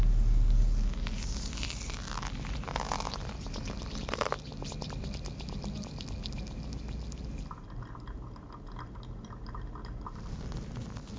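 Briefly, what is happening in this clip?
Hot water poured in a thin stream from a gooseneck kettle onto coffee grounds in a Kono cone dripper, a soft trickle with fine dripping ticks. A low rumble.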